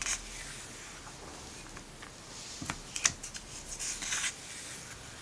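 Pages of a comic book being turned by hand: paper rustling and flapping a few times, with some sharp clicks.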